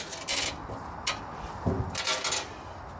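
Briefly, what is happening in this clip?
Metal washers and lock nuts clinking as they are set down on the ribbed aluminum trailer floor: a few sharp metallic clicks.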